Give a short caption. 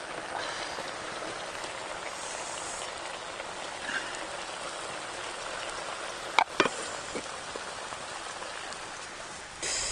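Chicken curry with eggs and bamboo shoots simmering and sizzling in a pot, a steady hiss with occasional sharp clicks.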